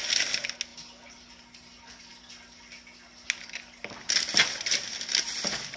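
Plastic wrapper of a protein bar crinkling and crackling as it is handled and opened, in two bouts with a quieter pause of about three seconds between.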